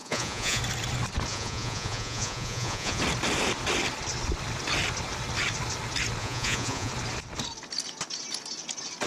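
Pillar drill's motor running while its spindle cuts into a round metal disc for a homemade friction shock, with scraping and chattering from the cut. The motor sound drops out briefly near the start and again near the end.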